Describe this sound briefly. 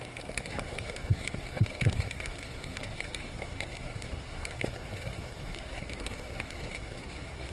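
Underwater ambience heard through a camera housing.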